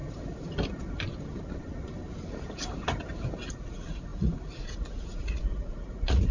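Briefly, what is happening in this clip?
Car doors being shut.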